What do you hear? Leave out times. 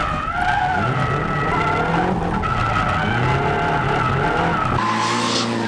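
Turbocharged Nissan 180SX drift car's engine revving up and down through a drift, its pitch rising and falling again and again, with the tyres squealing as the car slides.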